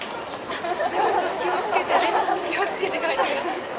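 Indistinct chatter of several voices talking quietly at close range.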